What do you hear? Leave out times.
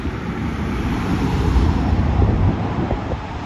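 Street traffic: a car driving past.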